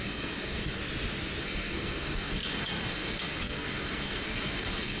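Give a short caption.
Steady rushing noise of water from the nearby dam.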